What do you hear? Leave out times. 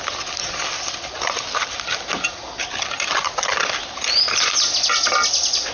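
Irregular sharp knocks and taps of manual building work.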